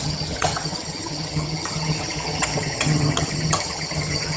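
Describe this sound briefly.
Hand hoe chopping into packed earth: about a dozen sharp, irregular strikes and scrapes of the blade in the soil. A steady insect buzz runs underneath.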